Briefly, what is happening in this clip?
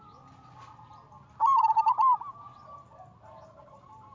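Zebra dove (perkutut) singing.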